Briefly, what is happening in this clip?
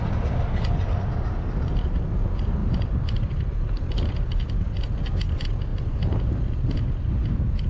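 Steady low wind rumble on a bike-mounted action camera's microphone while cycling along a paved path. Scattered light clicks and rattles run through it.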